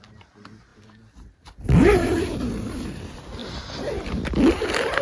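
Tent door zipper being pulled open, a long rasping zip that starts suddenly about two seconds in, with a second loud pull near the end.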